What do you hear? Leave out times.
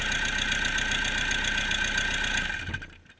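Cummins 4BT 3.9L turbocharged four-cylinder diesel running at a steady speed with a high whine over the engine note.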